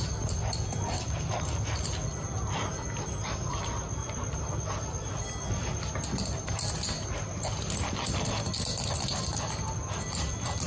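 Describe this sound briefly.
Two German Shepherd puppies play-fighting.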